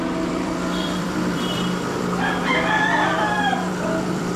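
Breville Dual Boiler's vibratory pump humming steadily as an espresso shot pulls. A rooster crows once from about two and a half to four seconds in.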